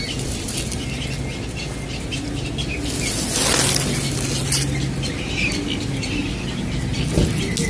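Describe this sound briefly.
Outdoor background with faint bird chirps and a low steady hum.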